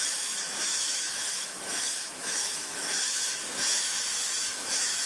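Carbon dioxide gas hissing out of a freezing microtome's valve onto the specimen stage in short, evenly spaced spurts, a little more than one a second, as the valve is opened and closed to freeze the tissue block and knife.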